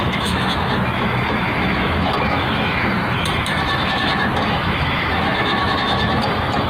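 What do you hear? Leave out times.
Steady low background rumble, with a few light clicks and taps as multimeter probes are handled against the microwave magnetron's terminals.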